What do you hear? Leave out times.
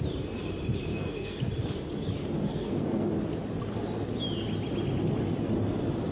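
Outdoor ambience.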